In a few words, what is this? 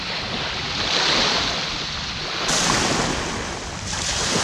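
waves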